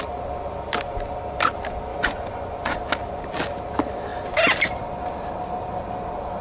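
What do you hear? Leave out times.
Manual half-moon lawn edger cutting grass along a concrete edge.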